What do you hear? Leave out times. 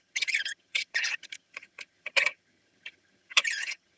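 High-pitched squeaky rustling and scraping in short bursts.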